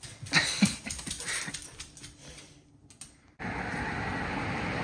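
A Welsh Corgi's claws tapping and scrabbling on the floor as it runs, a quick run of clicks, loudest about a second in. About three and a half seconds in, it gives way abruptly to a steady outdoor background noise.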